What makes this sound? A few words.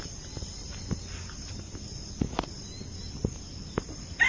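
rooster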